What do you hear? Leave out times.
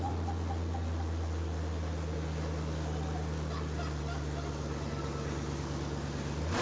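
2021 Camaro 1LE engine cranking on the starter and catching, first start on open long-tube headers with no cats or exhaust fitted.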